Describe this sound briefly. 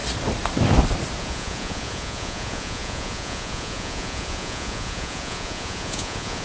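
Handling noise as square painted canvases are lifted off and slid across the work table: scattered rustles, soft knocks and a few sharp clicks over a steady background hiss.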